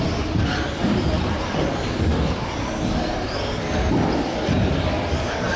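Several 1/10-scale electric stock-class RC buggies racing together on a carpet track, their motors whining up and down in pitch as they accelerate and brake. There are irregular low thuds throughout.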